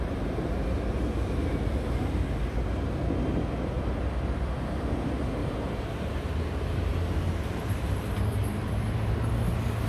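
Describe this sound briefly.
Steady road traffic: cars driving past on a busy urban road.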